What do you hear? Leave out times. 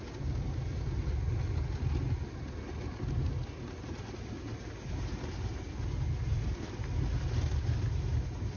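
GE U20 diesel-electric locomotive running under way, a steady heavy rumble of engine and running gear, with wind buffeting the microphone held out of the cab window in uneven low gusts.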